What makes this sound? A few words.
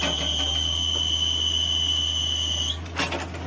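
engine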